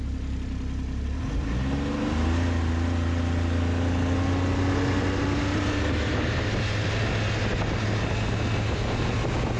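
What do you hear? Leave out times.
Snowmobile engine running low.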